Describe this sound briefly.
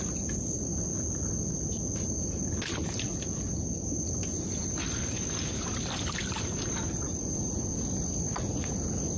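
Trammel net being hauled by hand into a boat, the mesh and float line giving scattered light clicks and rustles.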